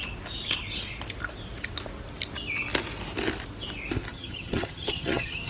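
Close-up chewing of milk-dipped peanut brittle, with faint crunches and mouth clicks scattered through.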